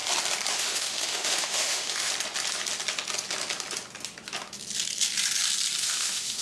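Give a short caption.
Plastic bag of pork rinds crinkling and rustling as a hand digs into it.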